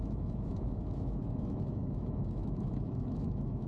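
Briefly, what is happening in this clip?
Dacia Duster heard from inside the cabin while driving at a steady speed: an even low rumble of engine and road noise with no change in pace.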